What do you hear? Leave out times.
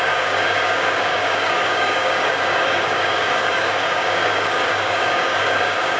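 Metal lathe switched on and running steadily, its motor, gearing and spinning four-jaw chuck making a constant whirring hum.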